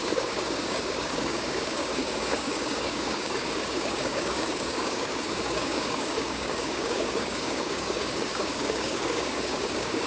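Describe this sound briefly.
Small creek running steadily, water spilling over a low step into a shallow pool with an even trickling rush.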